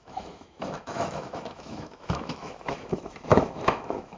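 Handling noise as a metal stringer is worked into place over the floor panels of an inflatable PVC boat: rustling of the boat's PVC fabric with scattered knocks, the loudest two close together near the end.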